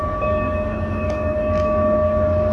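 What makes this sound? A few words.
singing bowl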